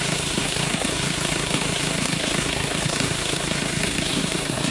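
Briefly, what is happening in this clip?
A small engine running steadily at an even speed.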